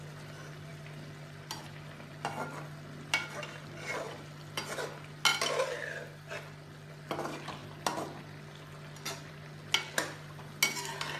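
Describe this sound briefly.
A metal slotted spoon stirring a cauliflower, potato and ash-gourd curry in an aluminium pot, with irregular scrapes against the pot. The vegetables frying make a low sizzle underneath, and a steady low hum runs throughout.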